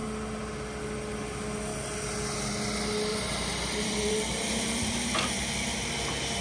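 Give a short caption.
Excavator's diesel engine running at high revs, its pitch dipping and rising as it works, with several sharp clanks and knocks on top.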